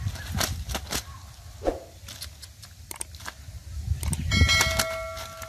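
Water hyacinth being pulled and pushed aside by hand over wet mud, with irregular rustling, snapping and squelching. About two thirds of the way in there is a knock followed by a metallic ring that lasts about a second and a half.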